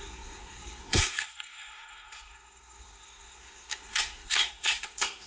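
A single shot from a CZ 457 bolt-action .22 LR rifle about a second in. Near the end come four quick sharp clicks, typical of the bolt being worked to chamber the next round.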